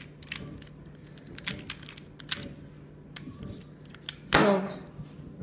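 Plastic Pyraminx puzzle being turned by hand: soft, irregular clicks as its layers and tips are twisted, with a louder brief noise about three-quarters of the way through.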